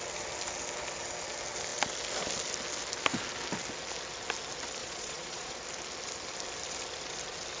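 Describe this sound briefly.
Eggs and tuna frying in a pan: a steady sizzling hiss with scattered small pops and crackles.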